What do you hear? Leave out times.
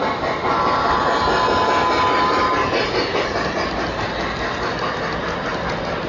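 G scale model trains running on a layout: a steady rumble of wheels on the rails and motors.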